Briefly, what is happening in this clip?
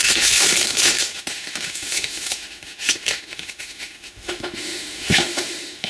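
A foil trading-card booster pack being torn open and crinkled.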